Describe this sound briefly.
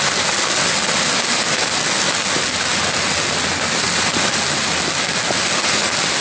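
Three Hot Fireworks Pyro Torch sparkling torches burning together, a steady sizzling hiss as they spray silver sparks.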